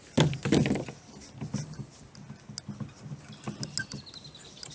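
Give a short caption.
Fallen sticks being handled during yard cleanup.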